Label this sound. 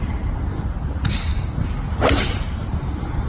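golf shot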